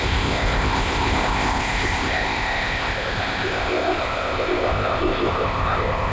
Xihuan Rd., Xihu Township - In front of the beverage store
In front of the beverage store, Traffic Sound, Zoom H4n+ Soundman OKM II, Best with Headphone( SoundMap20140104- 3b )
Changhua County, Taiwan, 4 January 2014, 20:18